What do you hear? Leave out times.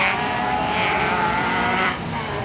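VW racing cars' engines, limited to 1400 cc, running hard as several cars race on a dirt autocross track. The engine notes rise and fall in pitch as drivers come on and off the throttle.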